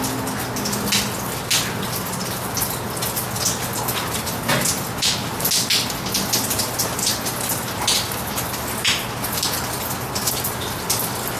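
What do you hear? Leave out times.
Winter rain falling steadily.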